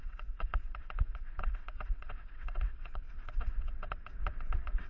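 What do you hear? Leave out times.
Bicycle ridden fast along a bumpy dirt trail, heard from a helmet-mounted camera: steady wind buffeting on the microphone, tyre noise on dirt, and many small rattles and knocks as the bike goes over bumps.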